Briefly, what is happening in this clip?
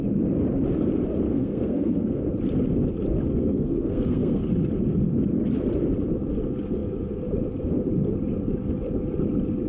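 Wind buffeting the microphone aboard an open fishing boat on choppy water: a steady low rumble with no pauses.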